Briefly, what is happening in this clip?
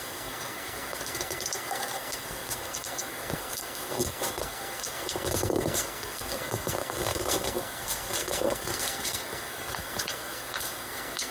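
Square origami colour paper being folded and creased by hand, rustling and crackling with many small clicks. There are louder crinkling bursts a few times as the folds are pressed and flipped.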